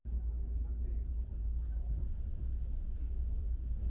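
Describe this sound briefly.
Steady low rumble of an ITX-MAUM electric train running, heard from inside the passenger cabin.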